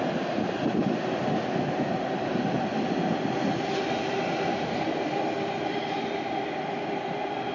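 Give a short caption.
Bombardier Toronto Rocket subway train pulling out of the station.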